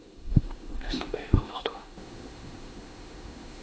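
A man whispering one short line, with two soft low thumps, one just under half a second in and another a second later.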